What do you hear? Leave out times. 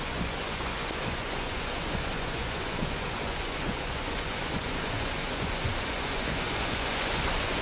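Hurricane rain and wind: a steady, heavy hiss of driving rain with gusts rumbling on the microphone.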